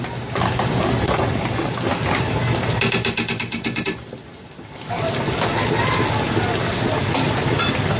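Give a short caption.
Foil sauce pouch crinkling and crackling as it is squeezed and emptied over the pot, over a steady hiss.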